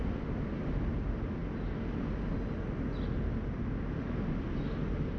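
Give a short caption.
Road and traffic noise from a car driving through city streets: a steady low rumble.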